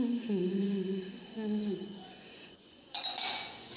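A woman humming a devotional tune in long held notes, fading out about two seconds in. A brief crinkling rustle follows near the end.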